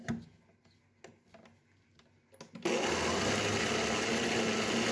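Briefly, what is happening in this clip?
A few scattered knocks.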